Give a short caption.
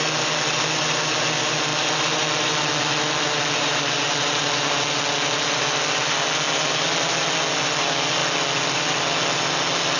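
Electric motors and propellers of a MikroKopter Koax-Quadro X8 coaxial octocopter running steadily in flight, heard from the camera mounted on it: a loud, even whine with slight shifts in pitch.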